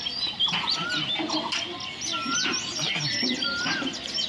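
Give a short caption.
Outdoor bird chorus: many birds chirping and calling.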